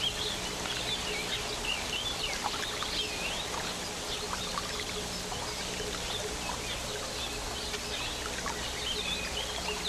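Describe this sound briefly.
Outdoor ambience of small birds chirping and twittering in quick, irregular calls over a steady hiss, with a faint steady hum underneath.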